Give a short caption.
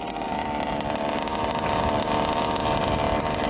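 Small two-stroke gas engines of 1/5-scale RC Baja cars running and revving.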